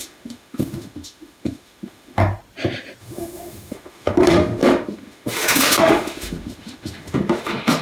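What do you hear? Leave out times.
Cardboard shoe box being pushed and knocked about on a laminate floor by a Samoyed puppy: irregular scrapes, bumps and knocks.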